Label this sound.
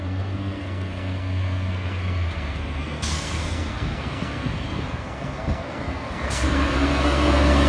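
fire engine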